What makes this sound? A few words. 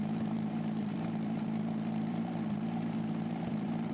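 tank engine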